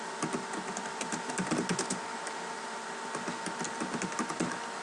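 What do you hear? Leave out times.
Computer keyboard typing: irregular runs of key clicks with short pauses between them as a short phrase is typed.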